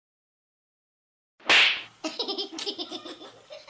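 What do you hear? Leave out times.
Silence.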